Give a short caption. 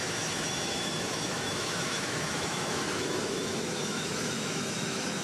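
Twin Williams FJ44 turbofans of a Cessna Citation CJ2 running at taxi power close by.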